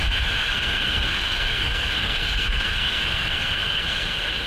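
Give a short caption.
Outdoor ambience: a steady high-pitched drone that never breaks, with low wind rumbles on the microphone now and then.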